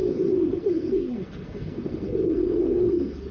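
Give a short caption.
Several pigeons cooing continuously, their low coos overlapping one another.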